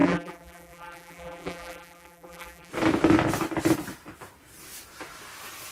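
Inflated PVC swim ring rubbing against itself and the fursuit paws as it is handled, in two bouts: a short one at the start and a longer one about two and a half seconds in.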